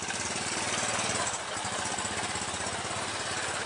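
Small motorcycle engine running as the rider pulls away at low speed. It gets louder over the first second or so as the throttle opens, then holds a steady, even pulse.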